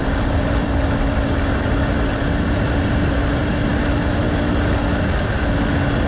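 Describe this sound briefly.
Adventure motorcycle riding on a dirt road, its engine running under wind and road noise.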